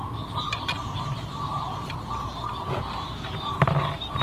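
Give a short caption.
Birds chirping over a low steady hum.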